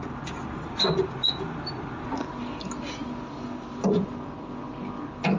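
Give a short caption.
Irregular clicks, taps and knocks of a screwdriver and hands working at screws in the plastic housing of an LG top-loading washing machine.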